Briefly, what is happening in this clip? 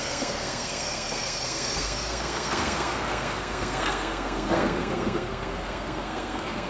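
Wheel loader's diesel engine running steadily while plowing snow.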